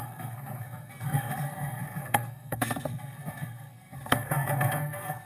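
Recorded gunshots from a gun-dog conditioning recording played through a speaker: several sharp bangs, roughly a second apart, over a steady low hum.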